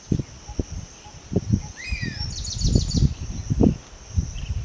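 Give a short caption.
Forest ambience: a steady high-pitched insect drone.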